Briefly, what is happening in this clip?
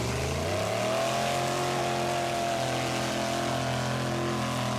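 Lifted mud trucks' engines running at high revs while pulling against each other in a truck tug-of-war.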